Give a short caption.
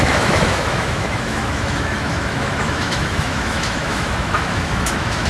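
Bucket wheel excavator working, a steady low rumble heard inside the operator's cab as the wheel digs.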